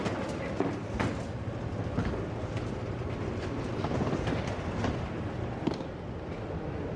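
Airport baggage carousel running: a steady low rumble with its overlapping metal slats clattering and knocking at irregular moments.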